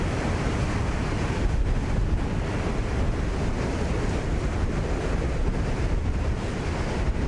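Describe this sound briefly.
Heavy winter-storm surf breaking and washing over a rocky shore, mixed with strong wind buffeting the microphone, steady throughout.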